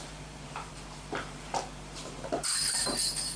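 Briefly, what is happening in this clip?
Kitten playing with a hanging toy on a bare wooden floor: light taps and knocks of paws and the toy.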